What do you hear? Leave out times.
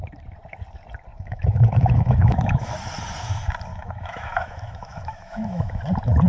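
Scuba diver breathing through a regulator underwater.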